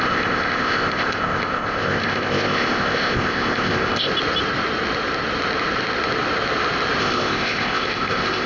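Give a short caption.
Engine and road noise from a vehicle driving in traffic, steady throughout.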